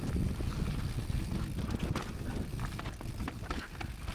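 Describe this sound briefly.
Rocky Mountain 790 MSL Rally Edition mountain bike descending a rocky, dusty trail: tyres crunching over loose stones and constant clatter and knocks from the bike over the bumps, with heavy rumble of wind and jolts on the microphone.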